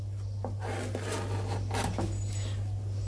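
Kitchen knife slicing crosswise through a halved leek on a chopping board: crisp cutting sounds with a few sharp knocks of the blade on the board, starting about half a second in. A steady low hum runs underneath.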